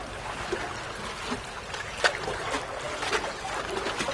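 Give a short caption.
Water lapping and splashing at the shoreline, swelling louder a few times with small splashy clicks, over a steady low rumble.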